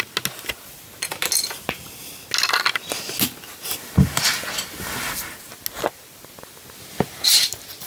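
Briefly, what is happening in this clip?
Hard plastic Lego bricks clicking, knocking and scraping as they are handled on a baseplate.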